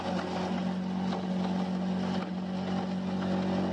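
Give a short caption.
Homemade tobacco shredder, driven by a 370-watt, 2800 rpm grater-type electric motor, running steadily with a humming whine as it cuts dried, sauce-softened tobacco.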